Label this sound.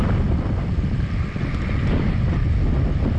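wind noise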